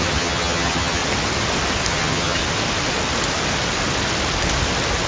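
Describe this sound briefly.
Steady low hiss of the recording's background noise, even throughout.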